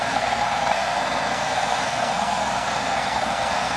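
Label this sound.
diesel engine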